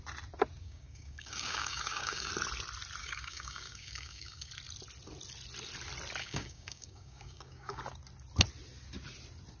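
Water sloshing and dripping in a bucket holding live catfish, with a hissy wash of splashing for a couple of seconds early on and a few sharp knocks, the loudest near the end.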